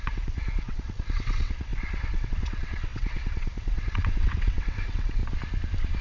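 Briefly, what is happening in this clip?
Mountain bike riding fast down a dirt trail: wind rumbling on the camera microphone, with the tyres running over dirt and the bike rattling and knocking over bumps.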